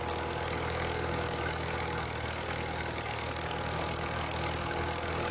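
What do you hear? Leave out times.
Fordson New Performance Super Major's four-cylinder diesel engine running steadily under load while pulling a plough.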